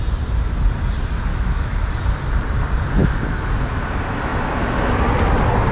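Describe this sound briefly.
Urban street noise: a steady low rumble.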